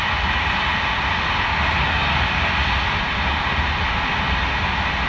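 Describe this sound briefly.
Passenger train running at speed, heard from inside the carriage: a steady rumble of wheels on the rails with faint steady tones over it.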